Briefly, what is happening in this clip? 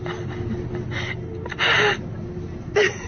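A few short breathy gasps.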